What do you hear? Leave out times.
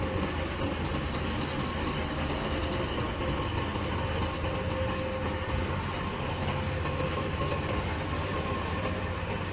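Three-wheel road roller's diesel engine running steadily as the roller travels slowly over gravel: a constant low drone with a faint steady whine above it.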